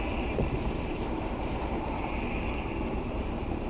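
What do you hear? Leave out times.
Steady, loud rumbling noise inside a stationary car, picked up by a dashcam microphone.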